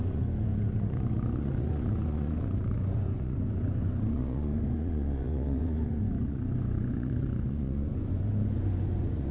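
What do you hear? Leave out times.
ATV engine running under changing throttle.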